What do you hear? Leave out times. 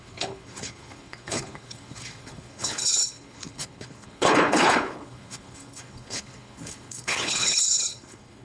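Small cast-iron Briggs & Stratton engine on a water pump being hand-cranked by its recoil starter.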